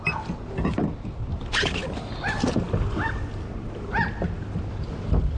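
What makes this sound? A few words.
kayak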